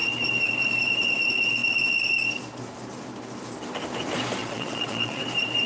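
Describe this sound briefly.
Lathe cutting tool facing a metal ring held in the chuck, squealing with a steady high-pitched chatter tone over the running lathe.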